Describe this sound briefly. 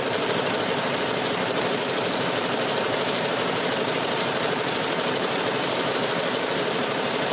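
Computerized embroidery machine running, its needle head stitching metallic silver cord onto fabric in a steady, continuous mechanical clatter.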